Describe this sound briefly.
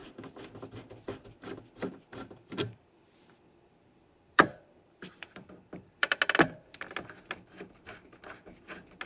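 Screwdriver bit turning small screws out of a mechanical keyboard's metal plate and circuit board: irregular sharp metal clicks and scrapes, with short runs of rapid ticking and quiet gaps between them.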